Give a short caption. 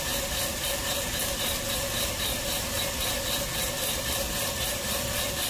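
Green coffee beans tumbling in the rotating drum of a Kaleido M10 Sniper Pro electric roaster.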